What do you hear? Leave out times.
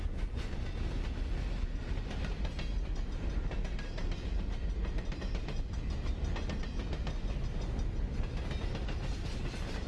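Freight cars of a long manifest train, many of them empty woodchip gondolas, rolling past close by: steel wheels clicking steadily over the rail joints over a continuous rolling rumble.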